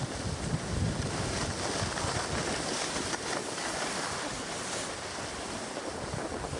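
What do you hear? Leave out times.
Wind rushing over the microphone of a camera carried while skiing downhill, with the hiss of skis sliding over packed snow.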